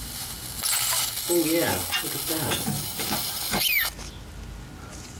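High-voltage arcing at the failed flyback transformer of a vintage color tube television, jumping from the winding to the chassis frame. It is a noisy buzz with a wavering pitch that starts suddenly about a second in, is loudest just before four seconds, and then stops.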